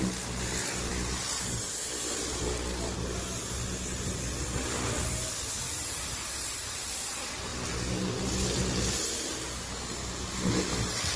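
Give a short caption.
Electric high-pressure plunger-pump car washer running steadily, its motor giving an even hum with a constant hiss over it.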